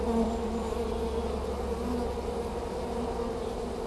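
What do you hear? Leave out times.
Honey bees buzzing in a steady, dense hum at a hive entrance, many bees fanning and flying in and out as a newly hived swarm settles into its box.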